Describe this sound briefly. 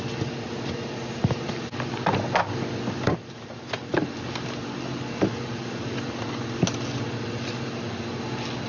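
Milwaukee Shockwave steel impact sockets clinking and clacking against one another and against the hard plastic PACKOUT organizer case as they are handled and set into its trays.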